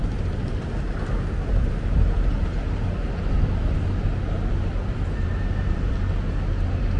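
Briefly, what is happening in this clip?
Steady low rumble of city street traffic, with an engine hum holding a constant pitch.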